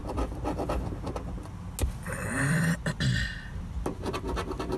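Coin scraping the latex coating off a scratch-off lottery ticket in quick short strokes, with a sharp click about two seconds in. Around the middle comes a brief breathy vocal sound from the person, the loudest moment.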